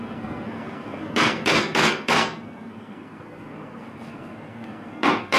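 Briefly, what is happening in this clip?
A small hammer tapping wooden kit parts to seat the side plates into the base plate as a tight, glue-free fit. The taps come in quick runs of three to five.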